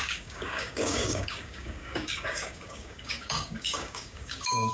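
Close-up eating sounds: wet chewing and slurping of fried rice and soup, with metal spoons scraping and tapping against the bowls.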